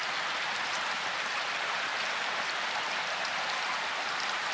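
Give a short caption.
Steady rain-like hiss with a few faint scattered ticks.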